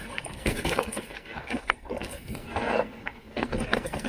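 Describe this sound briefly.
Mountain bike descending a dry, dusty dirt trail: tyres crunching over dirt and rocks, with constant rattling and knocks from the bike over the bumps.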